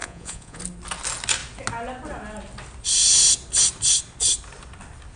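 A person shushing: one long hissed "shh" a little past halfway through, then three short ones in quick succession, after faint murmured voices.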